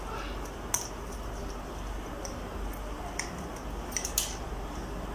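African grey parrot's beak cracking and picking at a peanut shell held in its foot: a few sharp, scattered clicks, one about half a second in and several more close together a little past the middle.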